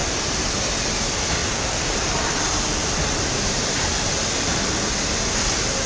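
Steady rushing hiss in a fibreglass boat factory's spray booth as gelcoat is sprayed into a bass boat hull mold: the spray gun's hiss blended with the booth's ventilation.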